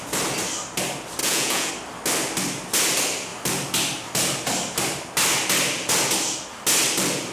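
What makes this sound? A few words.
focus mitts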